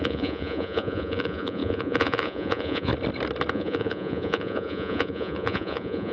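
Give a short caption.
Mountain bike riding down a dry, loose dirt trail: steady tyre and riding noise with frequent sharp knocks and rattles from the bike jolting over the ground.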